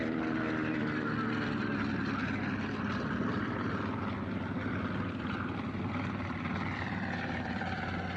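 Twin-engine piston propeller airplane running steadily as it moves along the runway, its engine and propeller noise fading slightly over the seconds.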